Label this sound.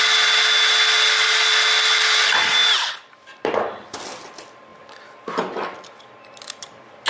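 cordless drill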